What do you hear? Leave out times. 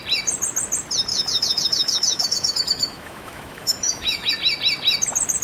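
Red siskin singing: a long run of rapid twittering trills and buzzy phrases broken by short pauses, over a steady background hiss.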